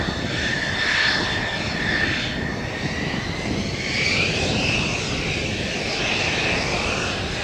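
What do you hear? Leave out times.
Mitsubishi F-2B fighter's single F110 turbofan running at taxi power.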